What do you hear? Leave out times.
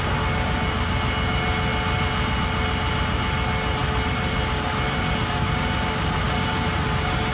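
Cummins 5.9L diesel of a bucket truck running steadily to drive the hydraulics, with a steady whine over the engine's rumble as the articulating aerial boom moves.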